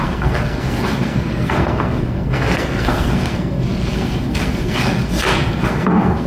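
Scissors snipping through pink colored paper in several separate cuts, then a sharp knock near the end as the scissors are set down.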